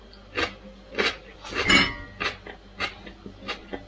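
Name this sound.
chewing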